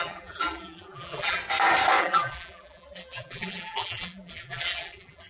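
A plastic 12 V cooling fan handled and set down in a bare steel amplifier chassis: a knocking clatter with a brief metallic ring about one and a half seconds in, then lighter clicks of small parts.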